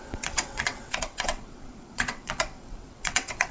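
Keys of a TRS-80 Model I keyboard being typed, in about six short runs of a few clicks each with brief pauses between them.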